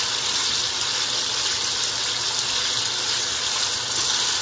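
Italian sausage sizzling steadily as it fries in its own fat in a non-stick skillet, stirred with a spatula.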